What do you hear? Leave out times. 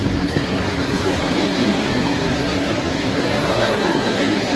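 Freight cars of a mixed freight train rolling past close by at speed.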